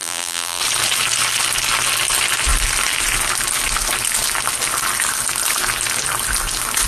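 Eggs frying in butter in a cast iron pan over moderate heat: a steady sizzle with scattered small pops and crackles.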